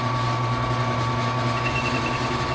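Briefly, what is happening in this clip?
Benchtop drill press running steadily while an adjustable circle cutter bores a 1-inch hole through an aluminium bar spacer.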